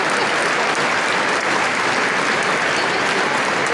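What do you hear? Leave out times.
Audience applauding steadily in a large reverberant church, a dense, even wash of many hands clapping.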